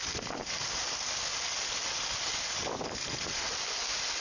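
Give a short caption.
Wind buffeting the camera's microphone over the steady hiss of skis sliding on packed snow while the camera operator skis downhill, with a few short louder scrapes as the skis turn.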